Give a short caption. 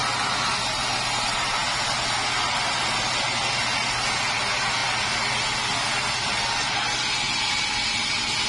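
Band sawmill running steadily with its blade sawing through a red meranti log: an even hiss of the cut over a low, steady motor hum.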